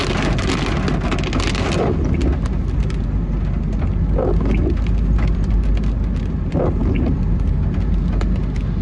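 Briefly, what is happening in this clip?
Heavy rain falling on a moving car.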